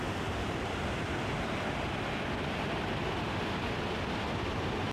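Stream rushing over boulders in small rapids: a steady, loud rush of water that cuts off abruptly near the end.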